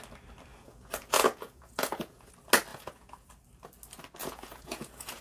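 A cardboard blaster box of baseball cards being torn open by hand, with a string of sharp cardboard cracks and crackles, the loudest in the first half.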